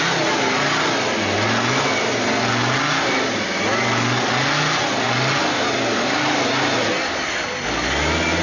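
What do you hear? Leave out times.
Engine of a homemade off-road tractor revving up and down over and over as it works through deep mud and climbs the bank.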